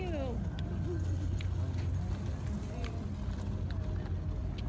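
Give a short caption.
Busy outdoor ambience: a steady low rumble with people's voices in the background and a few scattered sharp clicks.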